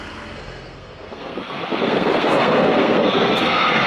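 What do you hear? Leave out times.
McDonnell Douglas MD-83 jet airliner taxiing, its two rear-mounted Pratt & Whitney JT8D turbofans running with a steady loud rush and a thin high whine.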